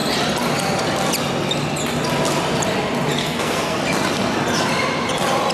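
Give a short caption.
Badminton doubles play in a large sports hall with many courts in use: racket hits on shuttlecocks and shoe squeaks on the court floor, scattered through a steady din of play and voices echoing around the hall.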